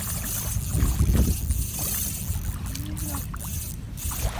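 Wind noise on the microphone over small waves lapping gently at a sandy shoreline.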